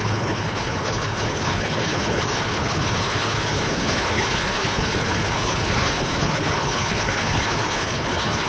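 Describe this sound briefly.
John Deere 8850's 15.7-litre turbocharged V8 diesel running steadily under load while pulling a 50-foot McFarlane harrow.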